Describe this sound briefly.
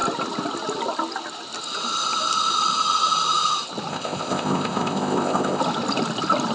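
Scuba diver breathing through a regulator underwater.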